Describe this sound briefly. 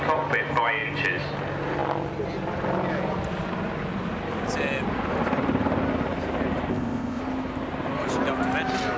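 AH-64 Apache attack helicopter flying a display overhead.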